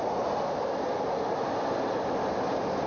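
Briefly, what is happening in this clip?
Class 92 electric locomotive hauling an intermodal container freight train past at speed.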